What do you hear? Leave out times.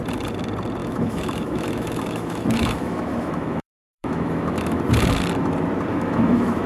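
Alfa Romeo Giulia Veloce's 2.2 turbodiesel four-cylinder and its tyres heard from inside the cabin while driving: a steady engine hum and road noise.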